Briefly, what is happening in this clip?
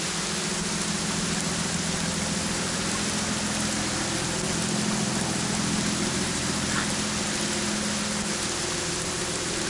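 Heavy rain falling with a steady hiss.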